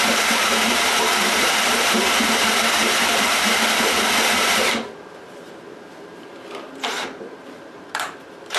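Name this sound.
drill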